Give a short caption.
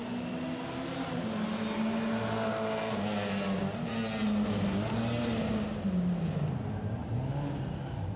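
Rally car engine running at high revs, its pitch rising and falling through gear changes and lifts.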